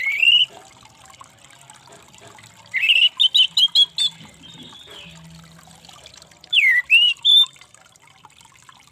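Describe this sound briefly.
Orange-headed thrush singing: seven short phrases of quick, sweet whistled notes that slide up and down.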